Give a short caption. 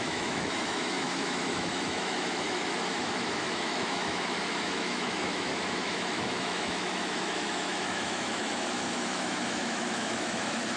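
Hud-Son Oscar 52 portable bandsaw mill running steadily as its band blade cuts through an oak log: a loud, even engine drone with the sawing noise over it.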